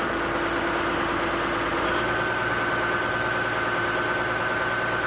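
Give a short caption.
Semi-truck diesel engine running: its pitch steps up and holds several times.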